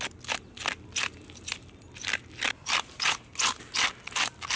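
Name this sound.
fish scaler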